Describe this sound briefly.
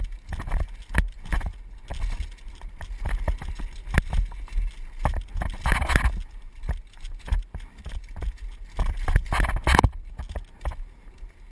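Mountain bike clattering and rattling down a rough dirt trail at speed: tyres on dirt, the bike's frame and chain rattling with sharp knocks over bumps, over a constant low rumble.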